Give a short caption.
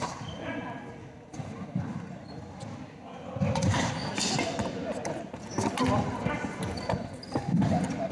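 Badminton rally on a sports-hall court: sharp racket strikes on the shuttlecock, thudding footfalls and short squeaks of court shoes, echoing in the hall.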